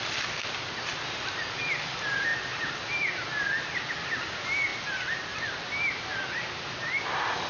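A bird calling in short, repeated chirps over steady outdoor background noise, with a brief rustling scuffle near the end.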